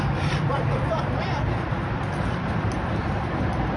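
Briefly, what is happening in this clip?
Indistinct voices of people talking over a steady outdoor background rumble. No clear growling or snarling stands out.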